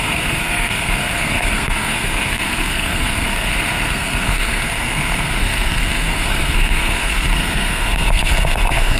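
Steady rush of a shallow river. Near the end, a hooked trout splashes at the surface in a run of sharp splashes as it is drawn close.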